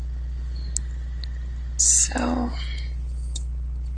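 Three faint, sharp clicks spaced irregularly, from a computer mouse and keyboard as a spreadsheet formula is edited. A brief murmured breath comes about halfway through, over a steady low hum.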